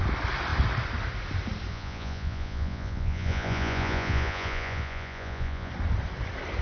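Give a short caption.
Wind buffeting the microphone as a steady low rumble, over the hiss of sea waves washing against the pier.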